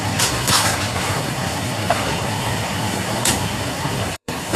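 Metal spatula scraping and clicking against a stainless steel pan while stir-frying rice vermicelli, a handful of separate strokes over a steady low hum. The sound cuts out for an instant near the end.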